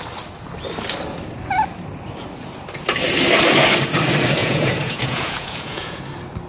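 A cat gives a faint short meow about one and a half seconds in. A little later a sliding door rolls along its track with a rattle for about two seconds, then the sound fades away.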